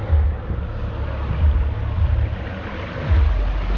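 Water rushing down a flume body slide under a rider on a mat, with repeated low thumps, ending in a splashdown into the pool near the end.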